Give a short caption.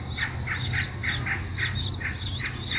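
Nestling songbirds begging.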